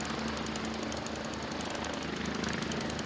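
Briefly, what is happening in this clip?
Medical helicopter running on the ground, its rotors turning with a fast, steady chopping pulse over a constant engine hum.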